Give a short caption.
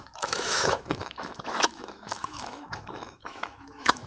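A person chewing and biting a mouthful of duck biryani close to the microphone, with irregular crunches and wet mouth clicks.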